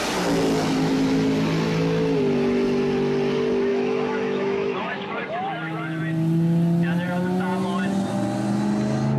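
Drag-racing cars running flat out down the strip, their engine note holding high with a shift in pitch about two seconds in. After a cut about five seconds in, another pair of cars runs steadily at the start line under voices.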